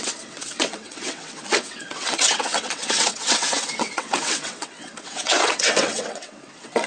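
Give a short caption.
Items being rummaged through in cardboard boxes: irregular clatter and knocks of hard plastic, cardboard and bottles being picked up and set down, with plastic-bag rustling between them.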